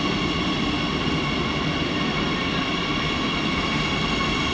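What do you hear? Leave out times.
Madrid Metro series 8000 electric train running through an underground station without stopping: a loud, steady rumble of the cars over the rails with a high, steady multi-tone whine above it.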